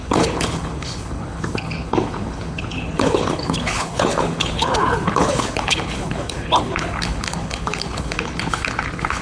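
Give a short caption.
Tennis rally on a hard court: a series of sharp pops from the ball being struck by rackets and bouncing, along with players' footsteps.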